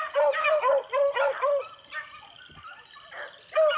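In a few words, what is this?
dog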